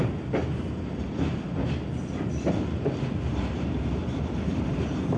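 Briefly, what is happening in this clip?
Tatra T3SU tram running along its track, heard from inside the car: a steady rumble of steel wheels on rail, with irregular clacks and knocks over rail joints.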